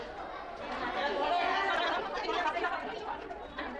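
Several people chattering at once, their voices echoing in a narrow, enclosed stone stairwell.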